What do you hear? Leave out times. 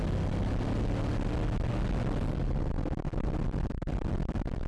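Dodge Ram pickup's engine under hard acceleration, heard inside the cab.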